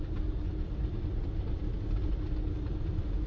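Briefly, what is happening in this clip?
Steady low rumble of a car being driven, heard from inside the cabin.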